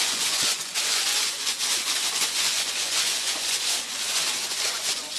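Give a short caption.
Thin plastic bag crinkling and rustling as gloved hands work it down into a heap of raw sliced meat to scoop it up.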